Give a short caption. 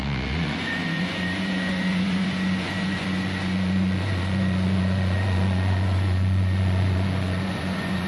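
Diesel multiple-unit train's underfloor engines running loudly close below.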